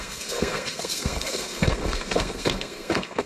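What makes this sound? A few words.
footsteps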